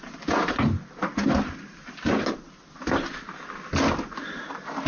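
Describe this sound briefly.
Footsteps on the loose rock and gravel floor of a mine tunnel.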